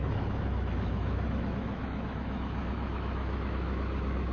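Massey Ferguson 385 tractor's diesel engine idling steadily, just after being started with the key.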